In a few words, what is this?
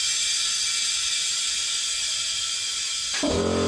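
tyre inflator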